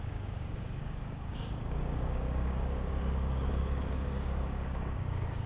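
Motor scooter engine running at low speed while rolling slowly, a steady low buzz that changes pitch slightly about five seconds in.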